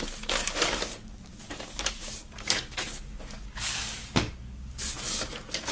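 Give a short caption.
Paper rustling and scraping in a run of short strokes as a vinyl record's white paper inner sleeve and a card album cover are handled, with a few sharper taps among them.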